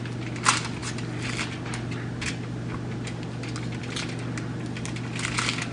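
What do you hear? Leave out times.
Knife scraping and clicking against aluminium foil and a metal baking sheet, with foil crinkling, as the blade is worked under the membrane on the back of a rack of pork ribs.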